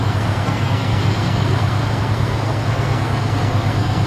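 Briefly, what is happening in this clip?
Diesel locomotive engines of an approaching freight train, heard from a distance as a steady low drone that slowly grows louder.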